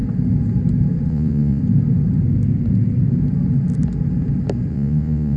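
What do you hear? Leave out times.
Steady low rumble of an Airbus A380's Rolls-Royce Trent 900 engines and rushing air, heard inside the passenger cabin during the climb after takeoff.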